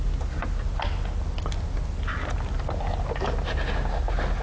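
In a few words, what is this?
hand tools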